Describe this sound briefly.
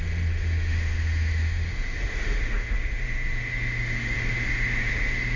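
Street go-kart engine running under way, with heavy low rumble. Its pitch rises and falls as the kart speeds up and slows, and a steady high whine runs over it.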